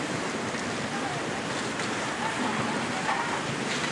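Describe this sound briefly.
Flash mudflow of water, mud and debris rushing steadily past, a loud, even rush of flowing water.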